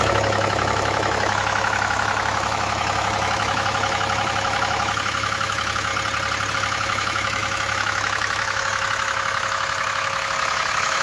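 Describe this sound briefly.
Hatz 3M41 three-cylinder air-cooled diesel engine fires up at once on its first start and runs steadily.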